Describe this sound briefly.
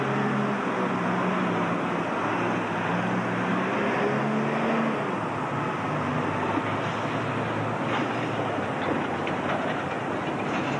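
Diesel engine of a SEPTA transit bus pulling away.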